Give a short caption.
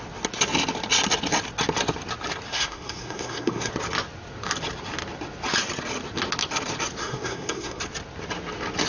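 Origami paper being folded and creased between the fingers: irregular crinkling and rustling, with sharper crackles now and then.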